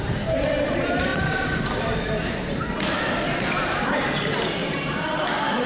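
Badminton rackets hitting shuttlecocks in a gymnasium: sharp hits about once a second from several courts, over a steady mix of players' voices and footsteps echoing around the hall.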